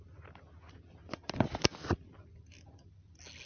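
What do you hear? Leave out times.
Fishing rod and spinning reel being handled: faint scraping and rustling.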